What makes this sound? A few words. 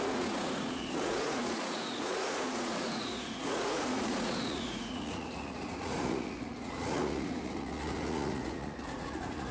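engine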